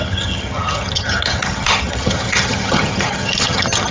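Scattered small clicks and snaps as a fresh lotus seed pod is picked apart by hand and its seeds shelled and chewed, over a faint steady hum.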